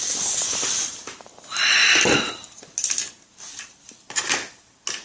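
Light clicks and knocks of a toy fire truck being handled and rolled on a plastic high-chair tray, with a brief louder rasp about one and a half seconds in.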